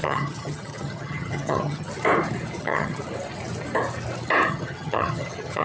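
Risotto rice with butternut pumpkin and leeks boiling hard in a frying pan, its bubbles bursting with a sudden plop about every half second. A low steady hum runs underneath.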